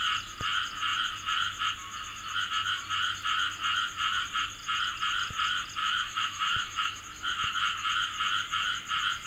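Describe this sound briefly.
Frogs croaking in a pond.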